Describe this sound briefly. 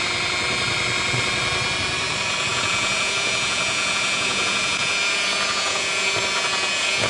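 Electric hand mixer beating flour into a creamed butter batter, running steadily at one speed.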